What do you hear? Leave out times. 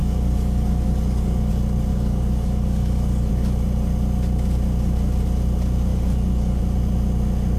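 Solaris Urbino 12 III city bus's diesel engine running steadily at one pitch.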